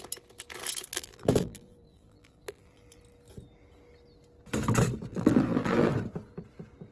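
Shelled corn kernels rattling as they are poured between a grain moisture tester's cup and a metal can, in uneven bursts, with a knock about a second in and the longest, loudest pour about four and a half seconds in.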